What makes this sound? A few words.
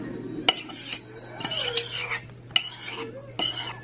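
spoon stirring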